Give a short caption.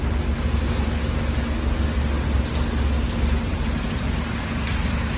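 Steady rain falling, with scattered drop ticks over a low rumble.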